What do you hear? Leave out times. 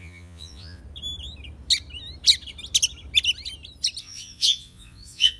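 Oriental magpie-robin calling and singing: many sharp chip notes mixed with short warbled and whistled phrases, coming in bursts with brief pauses between.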